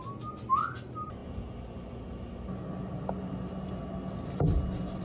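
A brief whistled note that rises in pitch about half a second in, then a single sharp thud near the end: a steel-tipped dart striking the dartboard.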